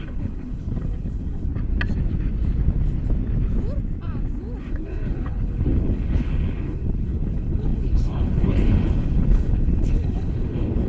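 Rushing airflow buffeting a selfie-stick action camera's microphone in tandem paraglider flight: a loud, steady, deep rumble, with brief faint voice fragments now and then.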